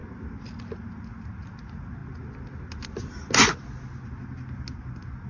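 Small tapping and scraping sounds of a plastic switch contact housing being worked on by hand. A single short, loud rasp comes just past the middle, over a steady low rumble.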